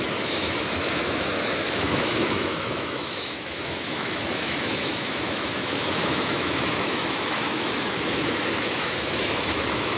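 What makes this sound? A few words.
ocean waves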